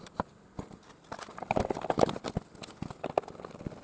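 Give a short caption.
Plastic housing and internal parts of a small 12-volt car air compressor being handled and closed up: irregular clicks, knocks and rattles.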